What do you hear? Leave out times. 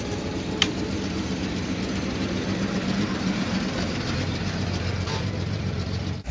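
Engines of classic Chevy pickup trucks running in a steady low-pitched drone.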